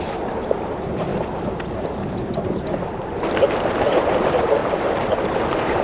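A 50-year-old cabin cruiser under way at low speed as it leaves its slip: steady engine and water noise that grows louder and fuller about three seconds in.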